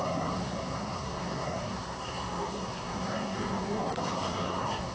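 A single sharp crack of a cricket bat hitting the ball, a little after four seconds in, over a steady low hum.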